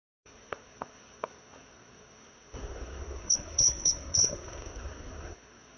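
Three sharp clicks, then a common kingfisher gives four shrill, high-pitched calls in quick succession over a low rumble.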